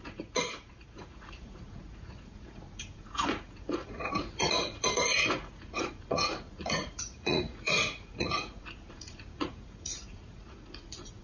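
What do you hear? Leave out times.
A person eating: chewing.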